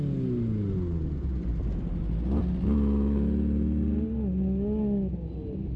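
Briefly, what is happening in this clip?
Volkswagen-powered sand rail's engine running under a novice driver's foot, its revs climbing and falling several times.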